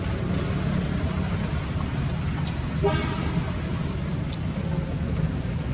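Steady low rumble of road traffic, with one short, high honk-like toot about two and a half seconds in.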